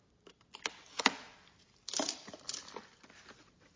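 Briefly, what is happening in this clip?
Plastic wrapping on a trading-card hobby box being torn open and crinkled.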